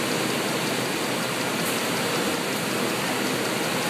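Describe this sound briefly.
Steady factory-floor machinery noise from a running packaging line with roller conveyors: an even, unbroken hiss and rumble, with a few faint high ticks.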